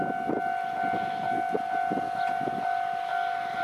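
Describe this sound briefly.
JR Freight EF210 electric locomotive hauling a freight train past at speed, with wheels clacking over rail joints as it approaches.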